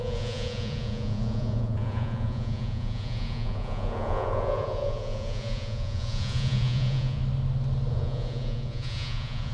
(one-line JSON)
{"title": "playing the great flag pole, Heybeliada", "date": "2010-03-01 17:09:00", "description": "microphones places inside reveal a great echo while playing", "latitude": "40.87", "longitude": "29.09", "altitude": "121", "timezone": "Europe/Tallinn"}